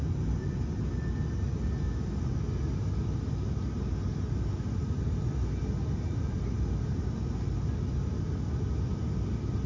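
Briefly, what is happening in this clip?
ATR 42-600 turboprop cabin noise on final approach: a steady low drone from the engines and propellers.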